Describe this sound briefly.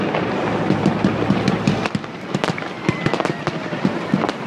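Aerial fireworks going off in rapid succession.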